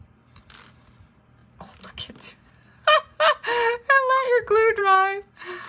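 A few light clicks and rustles of small plastic and paper pieces being handled, then a woman's voice singing wordless drawn-out notes for about two and a half seconds, the pitch wavering and sliding down at the end.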